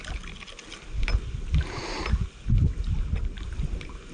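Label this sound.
wind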